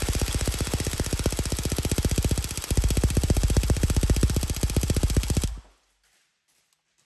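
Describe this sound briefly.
Tokyo Marui AK Storm NGRS airsoft electric gun.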